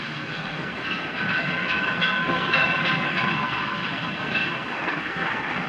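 City street traffic noise that starts abruptly: a steady rumble with thin, high whining tones running through the middle.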